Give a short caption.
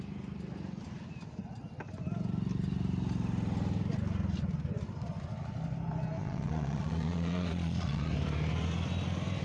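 A motorcycle engine running steadily, swelling louder a couple of times, with indistinct voices.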